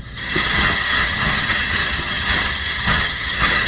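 Fire hose nozzle spraying water onto burning pallets and straw: a loud, steady hiss of water spray and steam that starts about half a second in.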